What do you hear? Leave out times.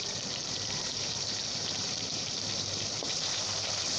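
Chicken curry sizzling steadily in an iron karahi as it is stirred with a wooden spoon.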